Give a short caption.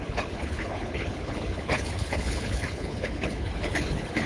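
Freight cars rolling past close by: steady rolling noise of steel wheels on rail, with repeated clicks and clanks as the wheels cross rail joints.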